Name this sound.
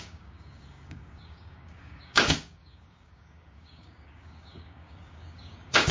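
nail gun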